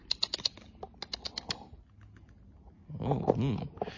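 Two quick runs of light, sharp clicks, several a second, in the first two seconds, then fainter clicks, with a man's short "hmm" near the end.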